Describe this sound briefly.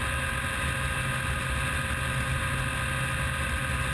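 Vehicle engine running steadily, loud and unbroken.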